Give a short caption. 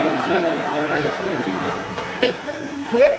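Indistinct talking and calling among players on a gym floor during ball hockey.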